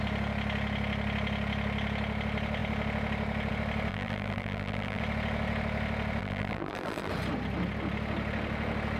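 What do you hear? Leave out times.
Kubota BX23S subcompact tractor's three-cylinder diesel engine running steadily.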